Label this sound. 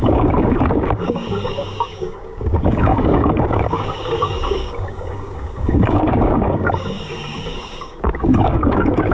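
scuba regulator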